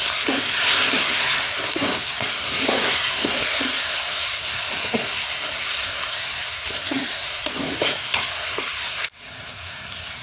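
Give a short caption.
Sliced onions and green chillies sizzling steadily as they fry in a clay pot.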